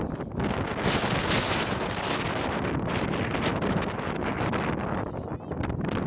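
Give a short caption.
Wind blowing hard across a phone microphone.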